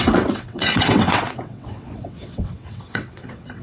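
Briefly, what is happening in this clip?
Sealed trading card packs and boxes being handled: plastic wrappers rustling and crinkling, with light knocks and clicks, in four short bursts separated by pauses.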